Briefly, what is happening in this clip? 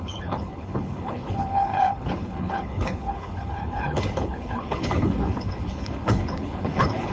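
Narrow-gauge train hauled by a Hunslet 50hp 0-4-0 diesel locomotive running along the track. There is a steady low rumble with irregular wheel clicks and knocks over the rails, and a thin squeal that comes and goes.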